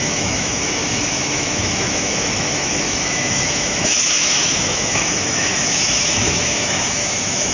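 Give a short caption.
MP80D three-layer, three-head extrusion blow molding machine running with a steady mechanical hum.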